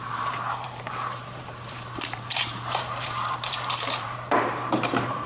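A run of short, irregular clicks, rattles and knocks of gear being handled, starting about two seconds in, with the sharpest knock about four and a half seconds in, over a faint steady hum.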